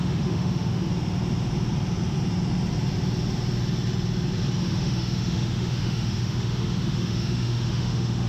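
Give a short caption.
Cessna 210 Turbo Centurion's turbocharged six-cylinder engine and propeller running steadily in flight, a loud even drone heard inside the cockpit.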